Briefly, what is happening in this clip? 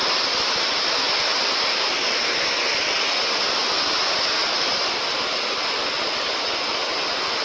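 Snowmelt-swollen woodland stream rushing over rocks and logs in white-water rapids: a steady, loud, even rush of water that swells slightly now and then.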